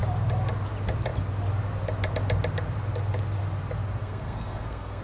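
Blue tit pecking at seed on a wooden feeder tray: a quick run of sharp taps, densest in the middle, over a low steady hum.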